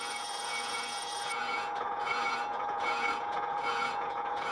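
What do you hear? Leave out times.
Lathe cutting tool skimming the face of a spinning cast-iron Jeep Cherokee XJ front brake disc on a South Bend lathe.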